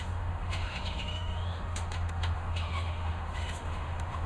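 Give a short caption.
Guinea fowl chirping.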